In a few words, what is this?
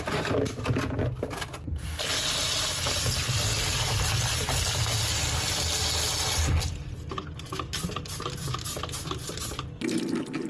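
sink water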